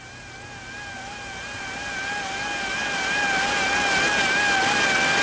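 Radio channel hiss with a steady, slightly wavering whistle tone and its overtones, growing steadily louder.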